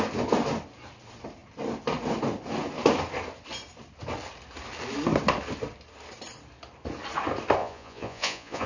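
Cardboard shipping box being torn open by hand: ripping and crackling of cardboard and packing tape in irregular bursts, with sharp snaps.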